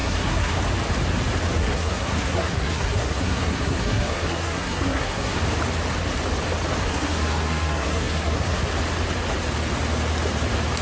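Water rushing white through a breach in a beaver dam, with a mini excavator's diesel engine running steadily underneath as the machine works the dam.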